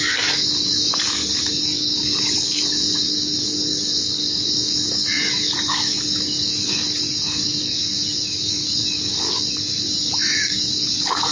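Steady, high-pitched insect chorus of crickets, with a few faint short sounds, the most distinct a brief cluster near the end.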